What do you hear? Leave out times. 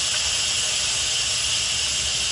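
Instant Pot pressure cooker venting steam through its release valve during a quick release after pressure cooking: a steady, high-pitched hiss.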